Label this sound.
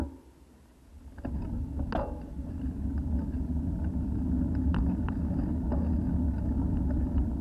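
bicycle ride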